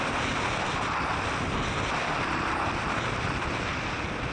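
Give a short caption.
Off-road motorcycle engine running hard along a dirt track.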